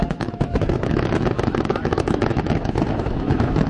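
Aerial fireworks going off in rapid succession: a dense, continuous crackle of many sharp bangs and pops.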